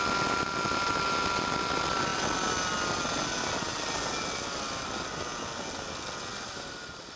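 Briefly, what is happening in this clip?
West Bend 820 two-stroke kart engine running flat out at a steady high pitch at top speed, near 12,000 rpm.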